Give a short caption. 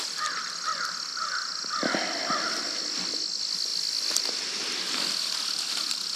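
Insect chorus trilling steadily in a high, even buzz throughout.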